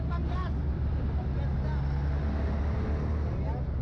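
Road traffic and a motor vehicle engine running steadily close by, a loud low hum, with a few words of speech in the first half-second.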